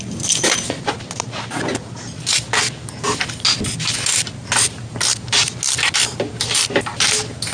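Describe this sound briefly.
Metal clinks, clicks and rattles of tools and engine parts being handled while an LS3 cylinder head is taken apart. The sound comes as many short separate clicks.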